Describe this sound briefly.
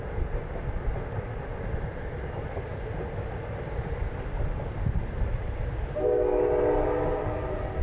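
Gusty wind buffeting the microphone.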